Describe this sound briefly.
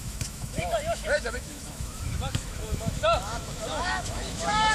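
Footballers shouting short calls to each other across an open pitch during a practice match.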